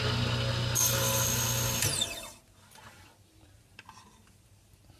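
Small hobby table saw running, its blade cutting through a thin walnut strip for about a second. The saw is then switched off and winds down with a falling whine about two seconds in.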